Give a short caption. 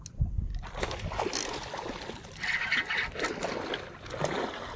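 Spinning reel being cranked in short spurts while a hooked striped bass is played on rod and line, with water sloshing and wind on the microphone.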